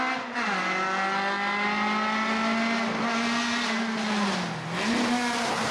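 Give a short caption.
VW Golf Mk2 hill-climb race car engine revving hard, its pitch climbing through the gears and dropping at each upshift. Later come several quick drops and rises as it brakes and downshifts for bends.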